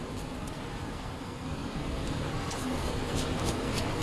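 Low steady background hum with a few faint clicks in the second half from hands handling an Andis Master clipper and its blade. The clipper is not yet running.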